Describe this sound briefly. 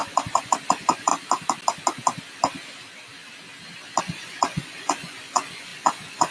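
Computer mouse and keyboard clicks.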